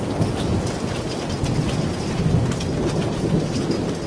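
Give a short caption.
Steady rain falling.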